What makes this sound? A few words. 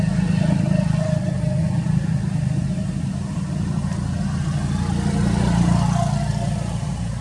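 vehicle engine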